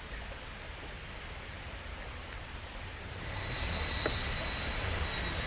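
Forest insects calling at dusk: a faint, steady high-pitched trill, joined about three seconds in by a louder, harsher buzz in the same high range that lasts just over a second.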